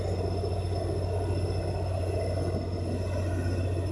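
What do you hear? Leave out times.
Diesel engine of a forestry tractor running steadily with a constant low drone.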